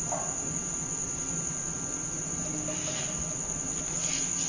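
A cricket trilling steadily at a high pitch, the loudest sound throughout, with a few faint soft sounds from melted ghee being poured into a pot.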